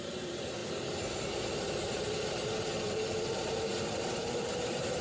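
Helicopter turbine engine spooling up with the rotor starting to turn: a steady engine noise with a faint whine that rises slowly in pitch and grows steadily louder.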